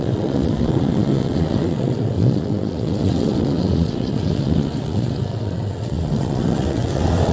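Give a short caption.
Wind buffeting the microphone over the engine and tyre noise of a motor scooter being ridden, a loud, rough, uneven rumble.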